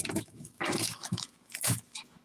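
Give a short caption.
Hands rummaging through a bag of costume jewelry: several short bursts of crinkling and light clinking.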